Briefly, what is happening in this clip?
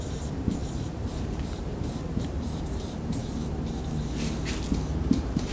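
Whiteboard marker writing on a whiteboard: faint, irregular strokes.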